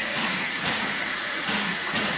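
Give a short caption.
LNER J15 0-6-0 steam locomotive running slowly and drawing closer, growing steadily louder.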